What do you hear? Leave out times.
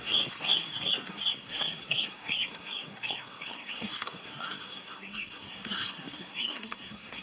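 Black-necked grebes calling.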